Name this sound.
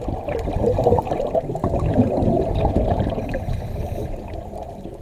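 scuba bubbles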